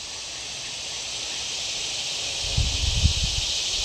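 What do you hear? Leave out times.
Sharp metallic clicks from handling a Ruger SR1911 .45 ACP pistol.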